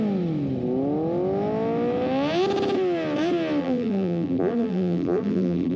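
Kawasaki Z800's inline-four engine being revved at rolling speed. The pitch climbs for a couple of seconds to a peak about two and a half seconds in and falls away, followed by several quick throttle blips.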